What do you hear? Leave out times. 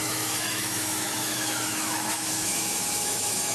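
Table saw cutting through a thick butcher block countertop.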